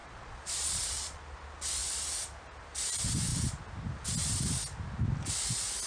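Aerosol spray-paint can spraying in short bursts, about one a second, each a little over half a second long, laying a first coat of paint on a bicycle frame.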